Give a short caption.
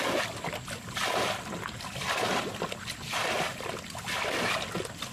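Water being bailed from a shallow ditch with a bucket.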